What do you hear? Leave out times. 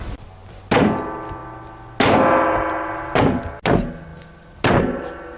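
Cleaver chopping through lamb ribs on a wooden stump.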